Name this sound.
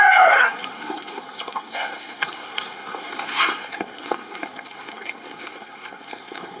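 rooster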